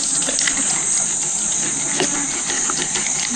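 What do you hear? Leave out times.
Steady high-pitched chorus of insects from the riverside forest.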